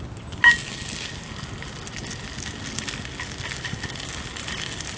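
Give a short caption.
Tofu steak frying faintly in an oiled cast iron skillet over a campfire, with small crackles.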